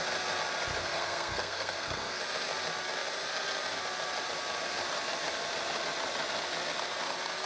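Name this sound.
chainsaw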